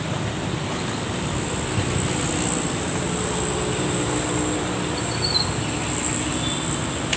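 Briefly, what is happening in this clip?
A high, steady insect buzz over a low outdoor rumble.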